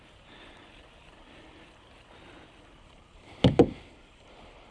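Low steady hiss of open air and calm water around a fishing kayak, broken about three and a half seconds in by a loud, sharp double knock.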